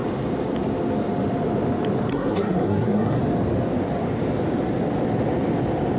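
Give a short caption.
PDQ LaserWash 360 car wash dryer blowing air over the car from its overhead gantry, heard from inside the car.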